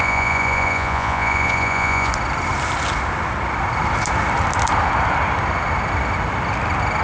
Wanheimer Str., Düsseldorf, Deutschland - Zikaden (?) in Deutschland
Gewerbepark in Duesseldorf - Lichtenbroich german cicades (or what's that?)
4 September 2021, 22:56